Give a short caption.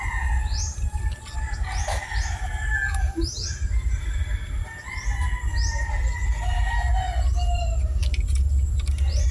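Birds chirping.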